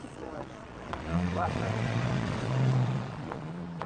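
A car's engine pulling away: a low steady hum comes in about a second in, rises a little and swells, then eases off near the end, with faint voices in the background.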